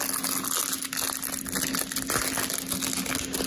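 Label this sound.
plastic wrapper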